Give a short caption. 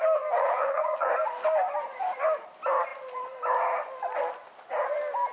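A pack of rabbit hounds baying on a rabbit's trail, many voices overlapping in full cry.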